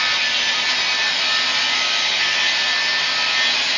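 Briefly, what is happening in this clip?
A few scrapes of hands rubbing vinyl film down on a worktop.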